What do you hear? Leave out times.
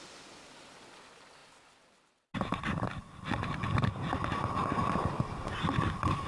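Sea surf surging and splashing against a rock ledge close to the microphone.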